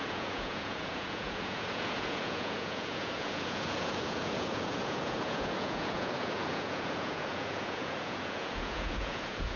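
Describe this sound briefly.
Sea surf on a beach: waves washing in with a steady rush that swells and eases slowly.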